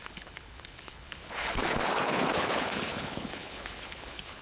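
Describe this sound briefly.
Fireworks packed into a toy car going off.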